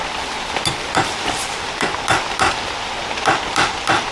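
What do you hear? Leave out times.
Small hatchet striking a green wooden stick laid on the ground.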